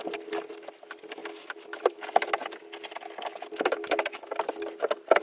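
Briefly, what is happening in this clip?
Soft rustling and scratchy crackling of insulation batts being pushed and tucked between ceiling joists, with irregular small crackles throughout.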